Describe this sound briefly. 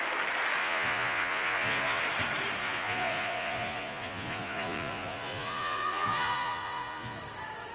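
Basketball bouncing on a gym floor during live play, with players' shouts and sneaker squeaks echoing in a large sports hall.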